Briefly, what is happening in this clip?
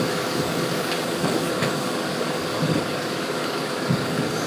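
A large vehicle running steadily, with about five short knocks scattered through.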